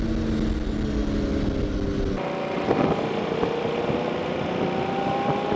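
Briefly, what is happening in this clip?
Inline-four 600cc sport bike engine running hard, rising in pitch as it accelerates.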